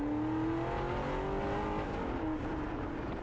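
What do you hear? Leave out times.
Corvette Z06's naturally aspirated LS7 V8 revving.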